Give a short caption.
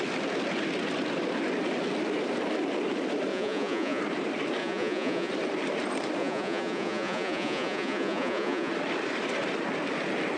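Miniature railway locomotive running along a raised track, its wheels rolling on the rails in a steady, even rumble.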